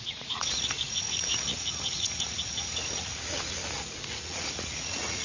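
Light rain falling on a pond, with a rapid high trill of about eight pulses a second that stops about two seconds in.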